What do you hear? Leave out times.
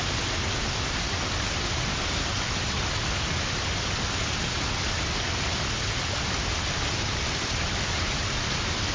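Large waterfall: a loud, steady rush of falling water, deepest in the low range, with no change throughout.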